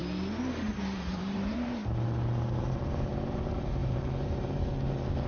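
Turbo-diesel pickup truck engine revving, its pitch rising and falling, with a faint high whistle climbing above it; about one and a half seconds in it changes abruptly to a steady, even engine drone.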